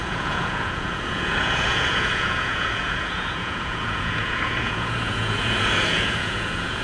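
Wind rushing over the camera microphone with road noise from a moving ride, steady with two slight swells.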